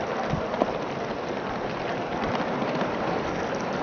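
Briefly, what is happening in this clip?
Live-steam Accucraft Pennsylvania T1 model locomotive running along garden track.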